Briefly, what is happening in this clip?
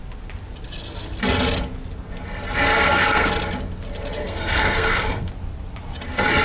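Woodland Mills HM126 sawmill's newly fitted band blade being spun by hand around its wheels, a rasping rub in about five short bursts, to check that the blade tracks on the wheels.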